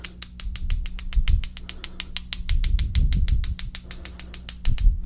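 Two paintbrushes tapped rapidly together, an even run of sharp clicks about eight a second, flicking splatters of wet white gouache off the loaded brush. A few dull low thumps come under the clicks, the loudest near the end.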